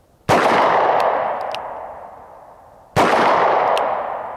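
.38 Special handgun fired twice, about two and a half seconds apart; each shot is a sharp report followed by a long, fading echo.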